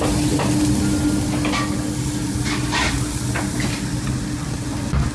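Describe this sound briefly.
Wagyu beef sizzling on a tabletop gas yakiniku grill over a steady low hum. A few sharp clicks and knocks of tongs or dishes come through.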